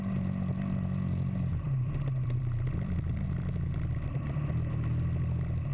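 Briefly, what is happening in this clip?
Dirt bike engine revving up and down as it rides, its pitch rising and falling several times.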